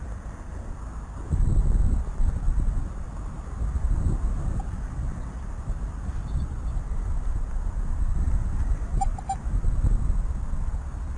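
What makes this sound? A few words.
metal detector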